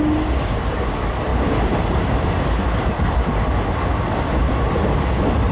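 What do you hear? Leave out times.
WAP4 electric locomotive's horn sounding over the steady rumble and wheel clatter of the running ICF coaches.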